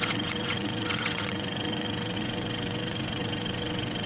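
Bursts of rapid typing clicks over a steady machine hum holding a few level tones. The clicks stop about one and a half seconds in and the hum runs on alone.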